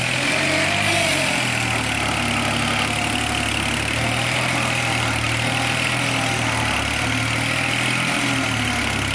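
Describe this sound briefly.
Diesel tractor engine running steadily under load as its front-end loader digs into soil, the engine note rising and falling a little as the bucket works.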